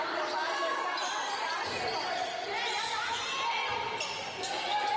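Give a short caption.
A basketball bouncing on a wooden court during live play, with players' sneakers and shouting voices echoing in a large gym.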